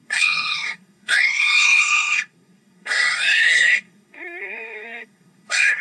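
A puppy giving a series of high-pitched whining howls, each about half a second to a second long and rising or holding high in pitch. A quieter, lower, wavering one comes in the second half, and another call starts just before the end.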